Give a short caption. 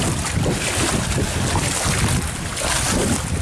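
Wind buffeting the microphone, over choppy river water slapping and splashing against an earth bank in repeated surges.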